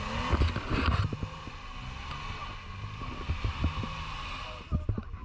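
An off-road 4x4's engine revving up, with heavy thumps and knocks as the vehicle works through muddy ruts. A rushing noise of tyres and mud runs along with it and fades out about four and a half seconds in.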